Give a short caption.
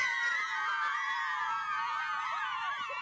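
A huddle of girls screaming together in overlapping, high, drawn-out shrieks.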